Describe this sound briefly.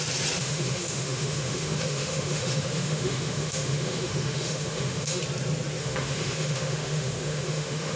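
Chef's knife slicing button mushrooms on a wooden cutting board.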